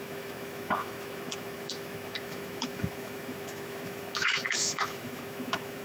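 Mostly near silence, with faint scattered ticks and a brief cluster of soft rustling clicks about four and a half seconds in: hands handling cardstock as a die-cut circle backed with foam adhesive squares is lined up on a card.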